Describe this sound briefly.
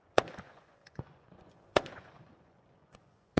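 Aerial fireworks going off.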